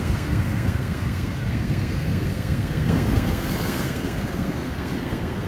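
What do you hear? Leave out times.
Mediterranean sea waves breaking and washing over a rocky shore, in surges that swell and fade.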